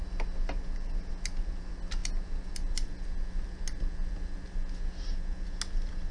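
Scattered light clicks and taps as the Hikari HK915 desoldering gun is handled and its parts are fitted and unfastened, about eight sharp clicks spread over the few seconds. A steady low hum runs underneath.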